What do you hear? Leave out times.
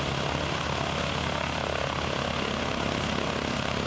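North American Harvard's nine-cylinder Pratt & Whitney R-1340 radial engine idling steadily on the ground, propeller turning.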